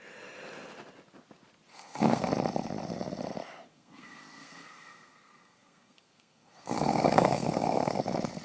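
A man snoring in his sleep: two long snores, each about a second and a half, roughly five seconds apart, with quieter breaths between them.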